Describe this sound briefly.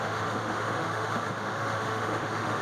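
International Harvester tractor engine running steadily under way, heard from the seat just behind its upright exhaust stack, with an even, unchanging note.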